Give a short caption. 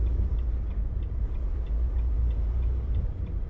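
Volvo VNL860 semi-truck cruising at highway speed, heard from inside the cab: a steady low rumble of engine and road.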